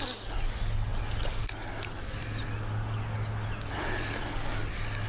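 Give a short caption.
Low wind rumble on a chest-mounted camera microphone, with the handling noise of casting a spinning rod.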